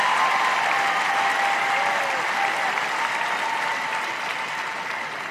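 A large arena audience applauding, the applause slowly dying down.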